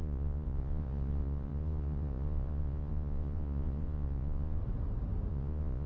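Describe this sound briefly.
Mercedes Actros truck's diesel engine and road noise heard from inside the cab while driving: a steady, even rumble.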